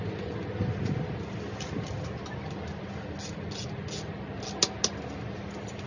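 Small clicks and taps of hand tools on a bicycle rear derailleur, a screwdriver and a small ratchet, with two sharper clicks close together about four and a half seconds in, over a steady low hum.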